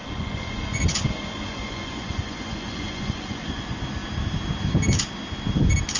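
ScotRail Class 385 (Hitachi AT200) electric multiple unit drawing slowly into the platform and coming to a stand. It gives a steady electric hum with a faint high whine, broken by three short sharp clanks from the running gear, about half a second in and twice near the end.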